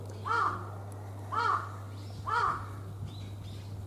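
A crow cawing three times, about a second apart, in a steady series, with a faint steady low hum underneath.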